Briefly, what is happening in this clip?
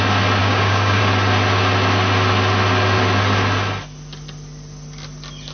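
Metal lathe running, a steady motor and gear hum, while a single-point tool cuts an aluminium part.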